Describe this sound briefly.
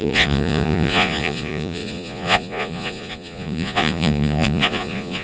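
Scuba diver's exhaled breath bubbling out of the regulator, heard underwater through the camera housing.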